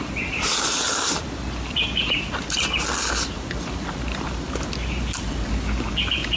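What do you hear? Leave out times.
A person slurping and chewing instant pancit canton noodles.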